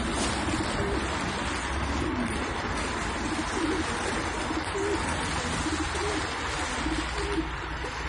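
Many racing pigeons cooing in their transport crates, the low coos overlapping again and again, over a steady rush of water from a hose filling their drinkers.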